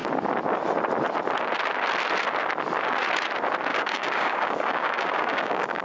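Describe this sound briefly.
Wind buffeting the camera microphone: a loud, steady rushing noise that flutters irregularly.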